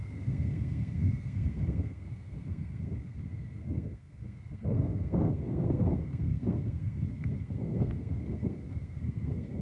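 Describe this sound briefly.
Outdoor ambience: irregular low rumbles with scattered soft knocks, over a faint steady high-pitched tone that holds throughout.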